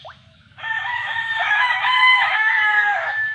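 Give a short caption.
Rooster crowing over and over.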